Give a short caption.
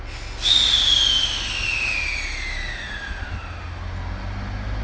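KiHa 11 diesel railcar running past.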